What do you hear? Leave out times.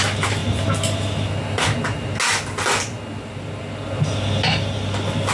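Kitchen handling noises: a utensil knocking and scraping in a frying pan and a plastic packet being handled, heard as a string of sharp clacks and a brief rustle, over a steady low hum.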